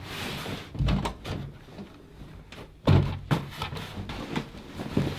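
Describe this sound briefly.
Toys being tossed and dropped into a cardboard box: a run of irregular thuds, knocks and rattles with rustling between them, and a few sharper knocks among them.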